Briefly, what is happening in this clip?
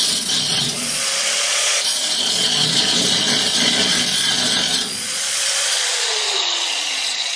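Angle grinder spinning up and grinding down a raised factory spot weld on a steel frame rail, with two short dips in the grinding.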